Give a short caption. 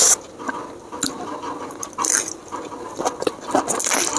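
Close-miked eating of chow mein noodles: wet chewing and slurping mouth sounds, with scattered sharp clicks of a spoon and fork against a plastic tray.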